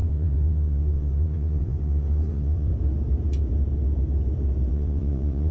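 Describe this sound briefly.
Steady low rumble of a high-wing turboprop airliner heard from inside the cabin as it rolls along the runway after landing, with a steady engine hum running through it.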